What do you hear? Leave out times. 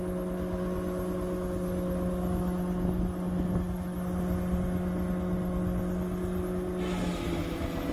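Belt-driven Waterous circular sawmill powered by a George White steam engine, running free with a steady hum.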